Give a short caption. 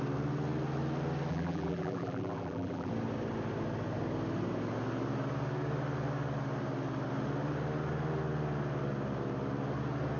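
Airboat's engine and propeller running at speed, the pitch rising and falling several times as the throttle is eased and opened.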